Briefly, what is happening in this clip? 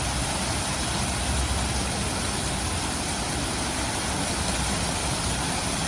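Shallow stream water rushing and splashing over a low rock weir and riffle, a steady, even rush with a low rumble that swells now and then.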